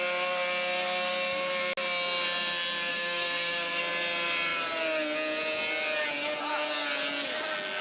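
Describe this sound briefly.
Racing hydroplane's engine running at high revs, its pitch holding steady with a few dips and rises as the throttle changes.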